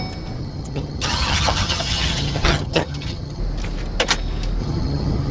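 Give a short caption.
GMC Sierra pickup starting up.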